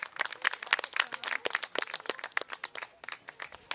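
A small audience clapping, an irregular patter of hand claps that thins out and gets quieter near the end.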